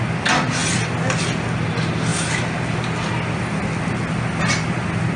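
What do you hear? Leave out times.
A long-handled scraper scraping across a steel flat-top griddle in irregular strokes, cleaning it between orders.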